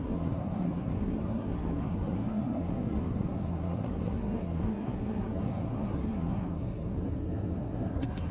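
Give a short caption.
Inside a 1969-built Keihan electric commuter car under way: a steady running noise of wheels on rails with a low motor hum.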